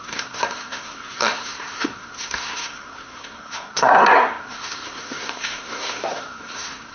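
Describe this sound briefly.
Unpacking noises: a styrofoam packing insert handled and a plastic bag crinkled, making scattered taps, knocks and rustles, with two louder crinkles of plastic late on. A faint steady hum runs underneath.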